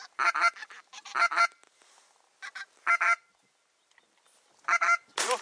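Geese honking: about six short, loud calls in small groups with pauses between them. A loud sharp crack, a shotgun shot, comes right at the end.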